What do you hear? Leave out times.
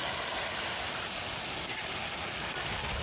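Chicken and sliced onions cooking in a steaming metal pot, a steady hiss of simmering and frying.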